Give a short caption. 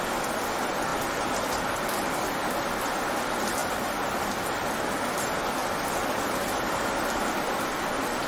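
Rain falling fast on wet pavement: a steady, dense hiss of drops splashing on the wet surface.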